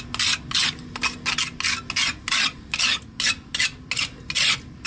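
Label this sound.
scraping tool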